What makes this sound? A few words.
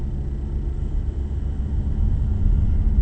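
car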